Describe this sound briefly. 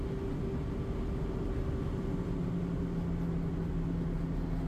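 Scania N230UD Omnicity double-decker bus's five-cylinder diesel and drivetrain heard from inside the passenger saloon while the bus is under way.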